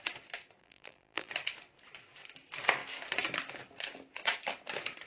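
Long latex modelling balloon being twisted and squeezed by hand, giving irregular rubbery squeaks and rubbing creaks in short bursts.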